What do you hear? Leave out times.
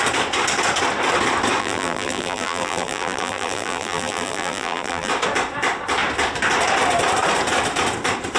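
Paintball markers firing, many sharp pops coming singly and in quick strings, mixed with players' voices.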